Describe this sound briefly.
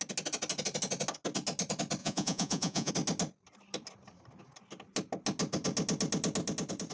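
Rapid metal hammering as the locking ring of the fuel pump unit in the fuel tank is driven round.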